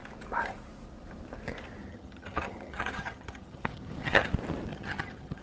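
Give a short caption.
Granular bonsai substrate (akadama and kiryuzuna) being pressed and worked by hand into a small ceramic pot: scattered crunches, rustles and light clicks of grit.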